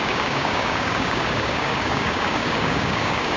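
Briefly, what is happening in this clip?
Fountain jets splashing into an open basin.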